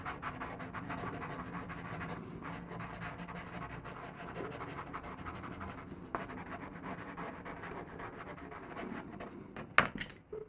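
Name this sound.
pastel pencil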